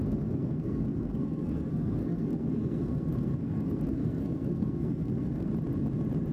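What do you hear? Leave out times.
Jet engines of a Boeing 737 heard from inside the passenger cabin, running at steady power with the airliner still on the ground: a deep, even rumble with a faint steady whine above it.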